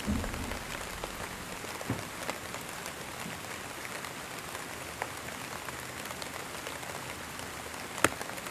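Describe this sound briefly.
Steady rain on a stormy night, an even hiss dotted with small drop ticks.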